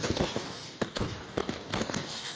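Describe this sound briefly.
Grand-finale fireworks mortars firing close by: a dense, rapid barrage of launch thumps and aerial shell bursts.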